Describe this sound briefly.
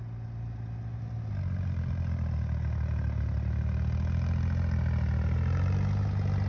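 New Holland tractor's diesel engine working under load, pulling a loaded sugarcane trolley through mud.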